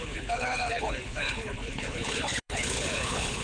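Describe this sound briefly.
People talking, the voices continuing through the whole stretch.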